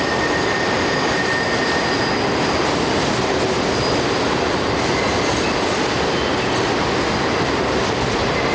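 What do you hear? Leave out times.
R40 subway cars rolling slowly past the platform: a steady loud rumble of steel wheels on rail, with high wheel squeals that come and go several times.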